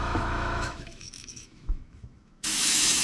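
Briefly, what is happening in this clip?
Airbrush hissing as it sprays paint at around 20 PSI, in several long passes broken by short pauses where the hiss stops, over a steady low hum.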